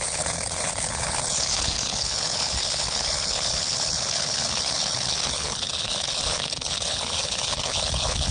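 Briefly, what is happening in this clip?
Small DC motor spinning a plastic drill bit as it bores into dry sand: a steady high whine with a gritty rattle.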